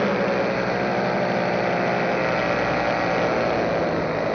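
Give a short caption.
Paramotor engine and propeller running steadily in flight: an even, droning hum with several steady tones.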